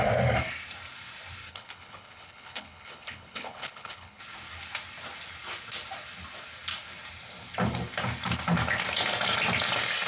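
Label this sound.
frying pan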